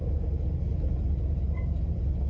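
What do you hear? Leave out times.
Chevrolet C10 pickup's engine running steadily, heard close up over the open engine bay with the hood off.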